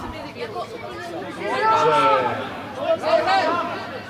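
Men's voices shouting on a football pitch: one long call about two seconds in and a shorter one near the end.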